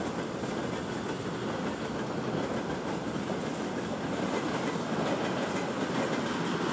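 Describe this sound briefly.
Freight train of railway tank wagons passing close by, its wheels rumbling and clattering steadily over the rails.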